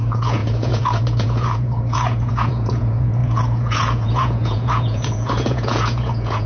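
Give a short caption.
A person chewing a crunchy snack close to the microphone: irregular crunches.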